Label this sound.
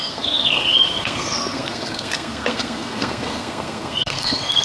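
pouring liquid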